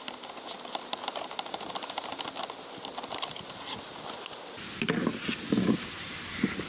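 Small clicks and taps of hands and a screwdriver working a hose clamp and handling a plastic air-intake hose, with a couple of louder knocks a little after four and a half seconds in.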